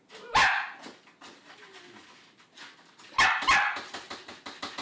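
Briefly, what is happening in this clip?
Shetland Sheltie puppy barking for her food at feeding time.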